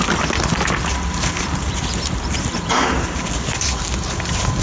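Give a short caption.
Goats moving about on a dry dirt floor: hooves shuffling and stepping, with scattered light knocks.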